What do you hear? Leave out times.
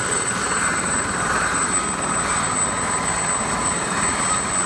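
Aérospatiale SA 342M Gazelle helicopter ground-running with its rotor turning, its turboshaft engine giving a steady high whine over the rotor and engine noise. The level holds even throughout, without rising.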